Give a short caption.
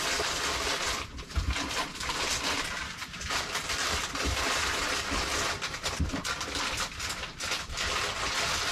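Rustling and shuffling of things being handled and sorted in cardboard boxes, in long stretches with short pauses and a few light knocks.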